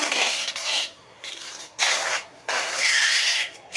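Rubbing and scraping of a tape measure and a hand against the bark of a yellow apricot (mai vàng) tree trunk during measuring, in three short spells.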